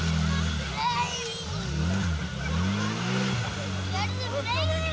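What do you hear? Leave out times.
Off-road competition vehicle's engine revving hard, its pitch climbing and falling again and again as the vehicle works through a mud pit.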